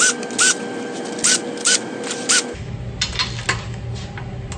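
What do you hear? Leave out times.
Cordless power driver spinning bolts out of an engine short block in short bursts.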